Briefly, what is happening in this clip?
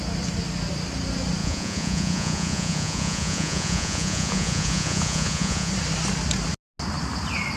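Steady outdoor background noise with a high hiss and a low rumble.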